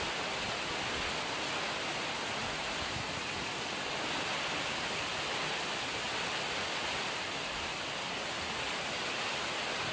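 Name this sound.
rain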